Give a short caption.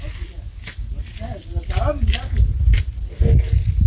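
Bare hands scraping and crumbling dry earth and straw on rocky ground: an irregular run of dry crackles, rustles and small clicks.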